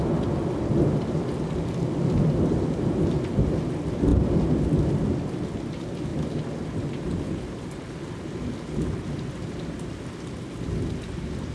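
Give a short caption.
Steady rain.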